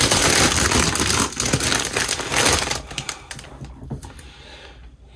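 Clear plastic packaging crinkling as a wrapped bundle of bagged diamond-painting drills is pushed across the canvas and set down. The rustling dies away about three seconds in, leaving a few faint taps.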